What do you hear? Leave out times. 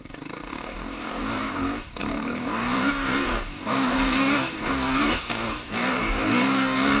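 Off-road dirt bike engine revving and accelerating.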